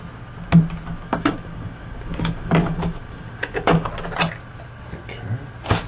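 Clicks and knocks of the plastic case of a SparkFun Inventor's Kit as it is handled and its lid opened, about seven sharp knocks spread through, over a steady low hum.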